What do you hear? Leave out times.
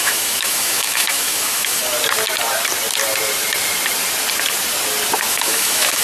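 Handling noise of a handheld camera: scattered sharp clicks and knocks.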